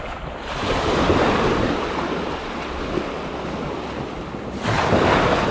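Gulf of Mexico surf breaking and washing up a sandy beach, swelling about half a second in and again near the end, with wind on the microphone.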